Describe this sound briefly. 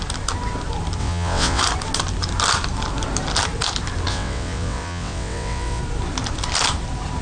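Plastic 5x5x5 Rubik's cube having its layers turned by hand: irregular runs of quick clicks and clacks, with short pauses between the runs.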